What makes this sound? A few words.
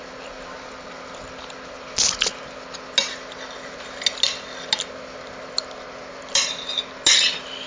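spoon on plate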